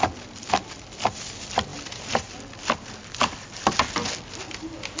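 A knife cutting gimbap rolls into slices on a wooden cutting board, each cut ending in a sharp knock, about two a second in a steady run.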